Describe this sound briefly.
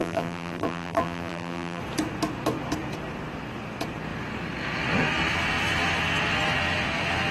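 Cordless drill driving a screw into a wooden floor timber.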